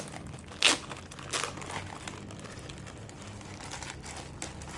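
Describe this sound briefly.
Clear plastic shrink-wrap crinkling and tearing as it is peeled off a sticker album, with scattered sharp crackles over a low rustle of handling.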